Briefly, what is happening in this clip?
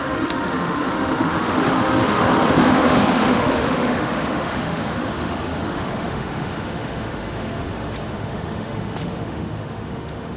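A car driving past.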